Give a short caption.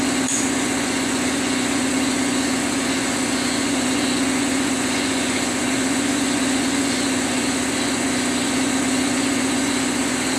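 A steady machine hum with one strong low tone runs throughout.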